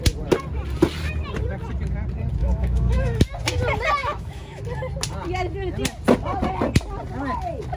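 Bang snaps (throw-down snap pops) cracking on a concrete walk and steps, a dozen or so sharp pops at irregular intervals, the loudest about six seconds in, with excited voices and squeals between them.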